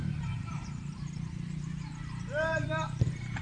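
A football kicked once, a single sharp thud about three seconds in, just after a short shouted call, over a steady low rumble.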